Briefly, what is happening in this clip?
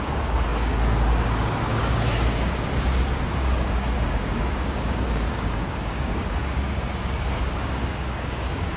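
City street traffic.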